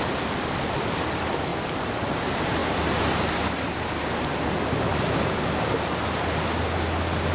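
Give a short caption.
Ocean surf breaking and washing up the beach: a loud, steady rush of water noise.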